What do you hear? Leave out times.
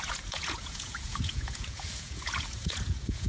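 Hands sloshing in shallow muddy water while groping for fish, with irregular small splashes.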